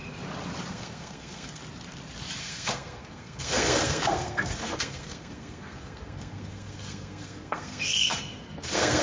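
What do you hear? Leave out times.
Breadstick packing machine running: a steady low hum.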